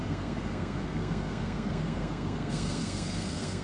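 Steady low rumble inside a battery-powered tram car, with a sharp hiss lasting about a second near the end.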